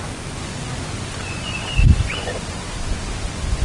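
A short bird call about two seconds in, a brief high note and then a quick falling whistle. A sharp low thump comes at the same moment and is the loudest sound, and low rumbling follows near the end.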